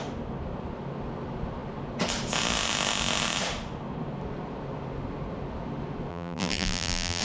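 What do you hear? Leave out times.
Wire-feed welder arcing.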